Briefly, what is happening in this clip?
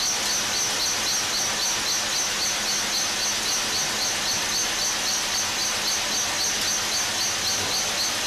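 Burgsmüller L5.4 thread-whirling head cutting a screw element.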